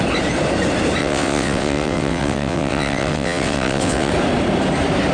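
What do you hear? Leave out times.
Autorack cars of a CSX freight train rolling past close by: a loud, steady rumble and rattle of steel wheels on the rails.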